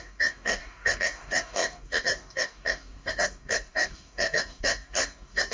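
Squeaky pig toy squeezed over and over, giving short squeaks in a steady rhythm of about four a second.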